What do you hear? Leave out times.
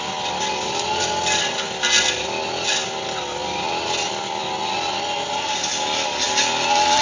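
Brush cutter with a metal blade running at high revs, its engine pitch wavering as it cuts through grass, with irregular crackles as the blade strikes the growth.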